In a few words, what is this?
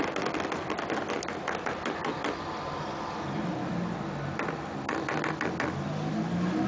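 finger tapping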